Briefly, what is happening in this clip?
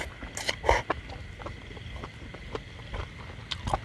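Close-up eating sounds: chewing and lip-smacking on hotpot beef with many small wet clicks, broken by a few louder slurps.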